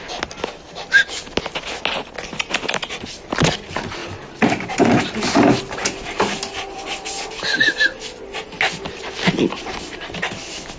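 A dog panting up close as it jumps about, with scattered sharp taps and clicks, the loudest about three seconds in.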